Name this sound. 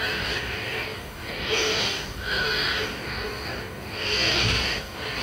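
breathing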